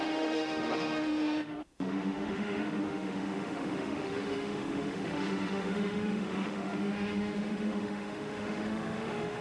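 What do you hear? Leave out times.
Several late model stock car engines racing around an oval, their pitch rising and falling as the cars come past.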